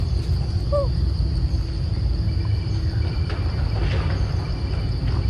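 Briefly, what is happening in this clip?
Steady high-pitched drone of forest insects, over a low rumble.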